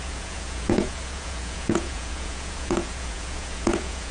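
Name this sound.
footsteps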